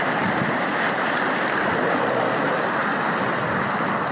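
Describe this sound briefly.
Steady rush of ocean surf washing around shoreline rocks, with wind on the microphone and a couple of brief low thumps.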